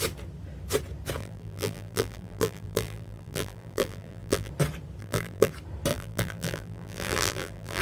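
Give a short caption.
Hands squeezing and kneading slime, making rapid, irregular crackling and popping clicks as air pockets and foam beads in the slime are pressed.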